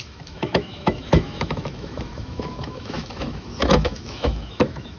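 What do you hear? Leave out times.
Hand disassembly of an old Mercedes-Benz W123 instrument cluster: a screwdriver working screws and metal gauge parts clinking and knocking on a wooden table, a string of separate sharp knocks.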